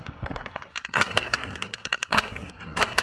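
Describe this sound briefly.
Military automatic weapons fire, mostly from vehicle-mounted guns: rapid strings of shots, one burst after another.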